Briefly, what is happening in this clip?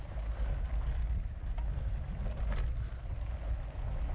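Mountain bike rolling fast over a sandy forest trail, with heavy wind rumble on the microphone and scattered clicks and knocks from the tyres and frame.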